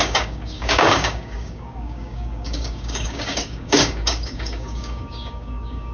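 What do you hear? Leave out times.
Rummaging at a metal tool chest: drawers sliding open and shut and tools clinking, with several sharp metal clacks.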